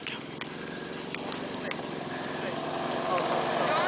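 Golf cart engine running steadily and growing louder as the cart approaches, with five sharp ticks scattered through it.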